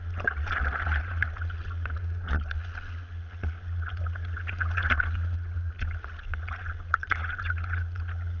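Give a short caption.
Kayak paddle strokes and choppy water splashing and slapping against a sit-on-top kayak's hull, with irregular sharp splashes, over a steady low rumble of wind and water on the bow-mounted camera.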